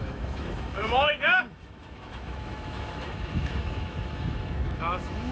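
Low, steady rumble of a vehicle on the move, with wind on the microphone. Loud voice calls cut through it about half a second in and again near the end.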